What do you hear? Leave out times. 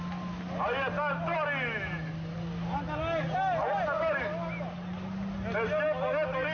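A man's voice speaking loudly in stretches through a microphone, over a steady, unbroken engine hum.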